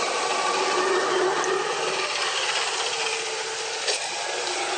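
Steady outdoor background noise, a broad hiss with faint distant hum, and one sharp click about four seconds in.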